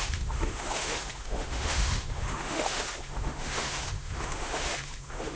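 Young rice plants swishing against the camera and legs in step with someone walking through a flooded rice field, a swish a little more often than once a second, over a steady low hum.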